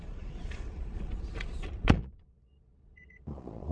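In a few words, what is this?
car door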